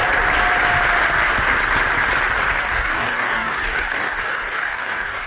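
Audience applauding, the applause slowly fading out.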